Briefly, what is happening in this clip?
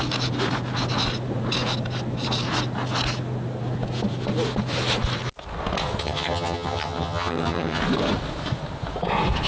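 Marker tip scratching over rough concrete in short, irregular strokes while a tag is written.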